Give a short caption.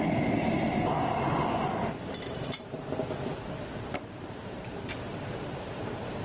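Stir-frying in an iron wok over a gas burner, a metal ladle scraping and clattering against the pan.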